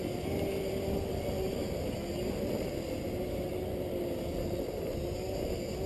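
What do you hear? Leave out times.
Segway personal transporter's electric drive whining.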